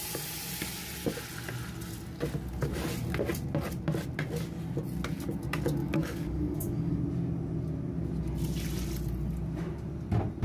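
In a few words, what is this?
stirring rice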